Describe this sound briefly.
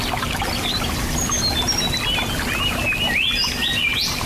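Several songbirds chirping and calling over steady running water.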